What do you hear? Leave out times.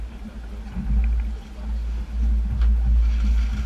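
Boat at sea: a steady low rumble of wind on the microphone over a steady hum.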